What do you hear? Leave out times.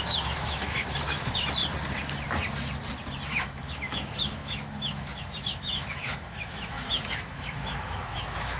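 Six- to seven-week-old chicks peeping in quick runs of short, high, falling chirps.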